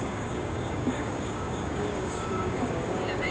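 Insects chirping in a high, rapid, even pulse that goes on without a break.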